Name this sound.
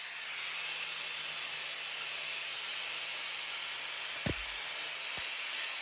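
angle grinder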